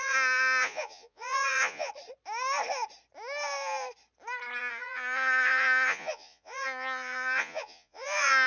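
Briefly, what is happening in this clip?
Baby crying.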